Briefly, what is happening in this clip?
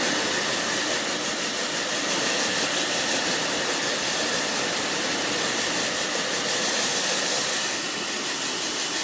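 Hair dryer running steadily, a loud rush of air with a constant whine.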